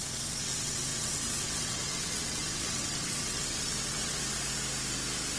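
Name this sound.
sawmill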